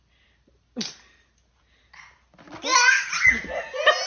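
Loud laughter breaking out about two and a half seconds in and continuing, after a mostly quiet stretch broken by one short vocal sound about a second in.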